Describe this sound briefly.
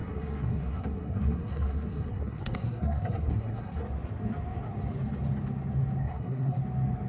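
Scania K360IB coach heard from inside the cabin while cruising: a steady engine drone with a faint thin whine over it, and scattered clicks and rattles.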